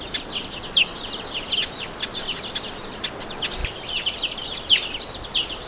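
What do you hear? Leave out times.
Many different birds chirping and calling at once from dense flowering bush, a busy, continuous chorus of short high calls.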